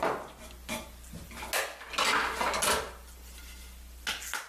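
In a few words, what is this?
cordless drill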